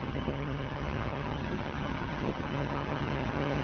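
A Northern Class 331 electric multiple unit standing at a station platform with its doors open, giving a steady low hum with a faint steady tone over the station's background rumble.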